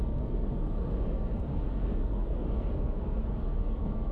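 Steady low road and engine noise of a car being driven at cruising speed, heard from inside the cabin.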